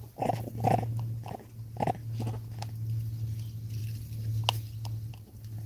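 Vervet monkey rummaging in a plastic container of bird seed and eating it: a cluster of short crunching, rustling bursts in the first couple of seconds, then a few scattered sharp clicks.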